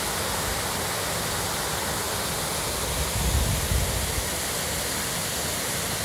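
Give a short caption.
Steady rush of a waterfall pouring from a rock ledge into a pool: an even, unbroken hiss across high and low pitches.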